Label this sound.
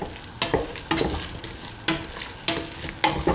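stirring spatula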